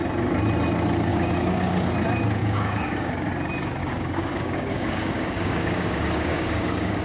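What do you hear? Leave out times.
Forklift engine running and revving.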